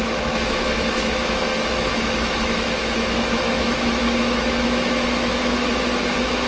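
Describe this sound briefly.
Steady background hum and hiss of room noise.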